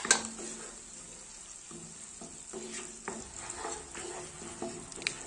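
Spatula stirring and scraping a thick spice paste frying in oil in a nonstick karahi, with a low sizzle and a few sharp taps of the spatula on the pan near the start, midway and near the end. The masala is being fried on low flame until the oil separates.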